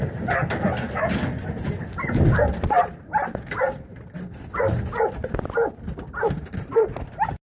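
Sheepdog barking over and over in short, quick barks while working sheep up into the crate; the sound cuts off suddenly near the end.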